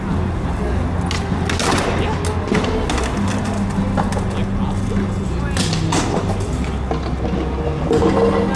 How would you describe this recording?
Recorded with Clippy EM272 on zoome F2